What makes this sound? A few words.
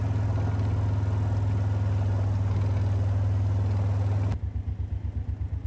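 tractor engine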